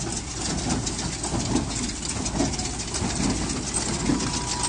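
Tractor-drawn straw baler at work in wheat stubble: the tractor's diesel engine runs steadily under the baler's mechanical clatter as it packs straw into bales. A faint thin whine sounds briefly near the end.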